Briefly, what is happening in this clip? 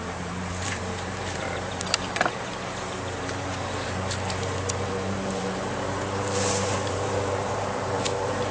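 Honeybees buzzing around an open hive, a steady drone made of several overlapping pitches that swells slightly.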